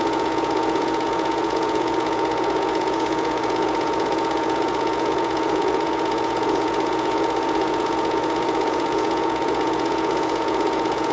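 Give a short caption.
Film projector running: a steady mechanical whirr with a fast, even clatter and a constant two-note hum.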